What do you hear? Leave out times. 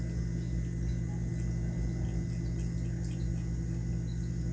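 Cat water fountain's small pump running with a steady low hum, water trickling from its spout, and a few faint ticks.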